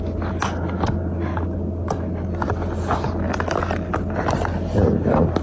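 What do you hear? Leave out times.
Plastic blister packaging of a boxed folding knife handled and turned over.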